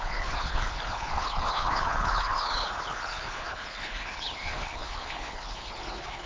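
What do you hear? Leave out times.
Outdoor rural ambience made up mostly of many small birds chirping and singing.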